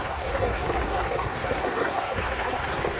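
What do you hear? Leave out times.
Water rushing steadily through a breach in a beaver dam as the dammed pond drains.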